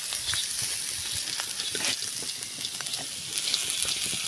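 Small shrimp frying in a little oil in an iron kadai, sizzling steadily with scattered crackles as they are turned with a wooden stick. They are fried until the whiskers and legs come loose.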